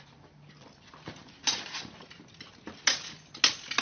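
Steel swords clashing and striking steel plate armour in a live-steel bout: several sharp metallic clangs with a short ring, one about one and a half seconds in and three in quick succession between three and four seconds in.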